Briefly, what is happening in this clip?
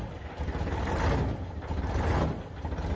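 Two-stroke Detroit Diesel V12 engine sound from two recordings.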